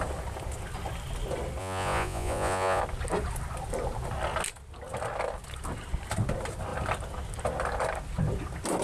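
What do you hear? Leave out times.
Water lapping and sloshing against the hull of a small wooden fishing boat, over a low steady rumble.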